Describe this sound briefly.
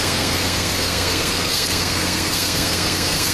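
Loud, steady drone of a ship's engine room machinery.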